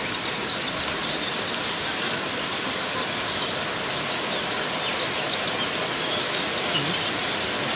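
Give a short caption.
Birds chirping: many short, high calls scattered throughout.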